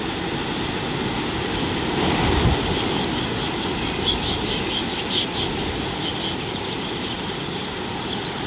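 A bird out of sight calling a quick run of high chirps, about six a second, rising and fading from about three to seven seconds in, over a steady outdoor hiss. A low rumble swells briefly about two seconds in.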